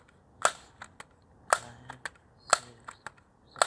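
Daisy Powerline 35 multi-pump air rifle being pumped: the pump lever clacks once per stroke, about once a second.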